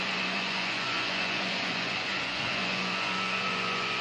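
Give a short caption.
Electric motor running steadily at constant speed: a loud whir with a steady low hum and a high whine.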